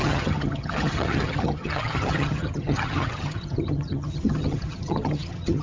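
Water splashing and sloshing, with irregular low knocks, the sound of working in shallow floodwater around a small boat.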